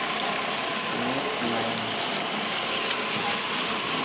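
Plastic packaging crinkling and rustling as bundles of plastic-wrapped phone back covers are handled and sorted, with a few small clicks.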